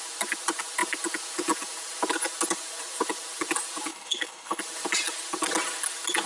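Typing on a computer keyboard: irregular, quiet key clicks, a few a second, with a cluster of louder strokes near the end.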